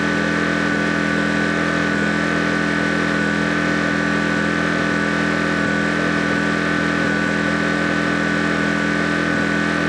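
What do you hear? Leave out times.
Shindaiwa iEG900M-Y inverter generator's engine running steadily.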